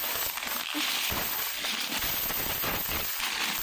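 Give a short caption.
Coins clinking as they are shaken out of a plastic coin bank through a small cut hole and drop onto a cardboard box heaped with Philippine peso coins: a dense, unbroken run of metallic clicks.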